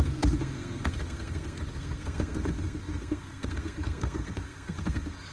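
Computer keyboard typing: a run of irregular key clicks, a few louder strokes near the start, over a low steady hum.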